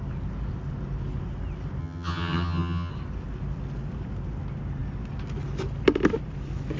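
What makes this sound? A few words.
kayak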